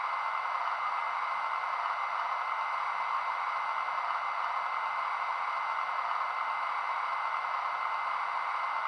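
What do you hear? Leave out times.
Sound decoder in an Acme E402B electric locomotive model playing the standing locomotive's steady cooling-fan whoosh, sampled from a real E402, through the model's small loudspeaker.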